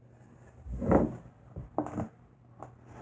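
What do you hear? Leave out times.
Rustling and knocking close to the microphone as a person moves right up against it.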